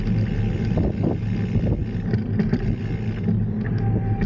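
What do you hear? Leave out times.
Steady low rumble with a droning hum of riding a bike along a street, road and wind noise on the microphone, with a few faint clicks and knocks scattered through.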